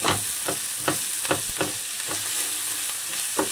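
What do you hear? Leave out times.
Diced onions, ground spices and tomato paste sizzling in hot ghee in a frying pan, stirred with a wooden spatula that knocks and scrapes against the pan several times over a steady hiss.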